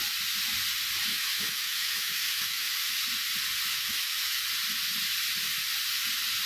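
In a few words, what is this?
background noise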